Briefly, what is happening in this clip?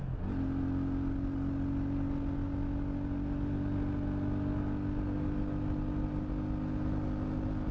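RT250 motorcycle engine running hard at high revs under steady throttle at road speed.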